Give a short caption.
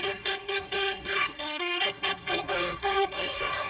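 A tune played loudly from a passing vehicle in a slow convoy of tractors and a lorry, over their engines.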